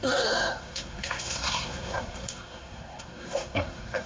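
Hydraulic floor jack being pumped to lift a Subaru R180 rear differential up into the subframe: scattered light clicks and knocks, with a short strained breath near the start.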